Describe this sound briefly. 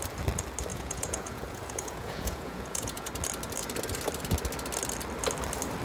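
Bicycle rear freewheel ticking with a run of fast clicks as the rider coasts without pedalling, over a low steady rumble.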